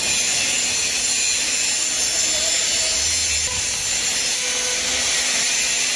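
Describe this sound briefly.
6 kW CNC fiber laser cutting machine cutting metal plate: a steady, loud hiss from the gas jet at the laser cutting head.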